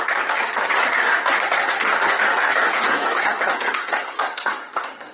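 An audience applauding, the clapping thinning out and dying away over the last second or so.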